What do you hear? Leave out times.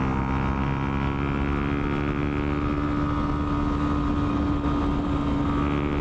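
Motorcycle engine under way: the revs climb and fall back at each gear change.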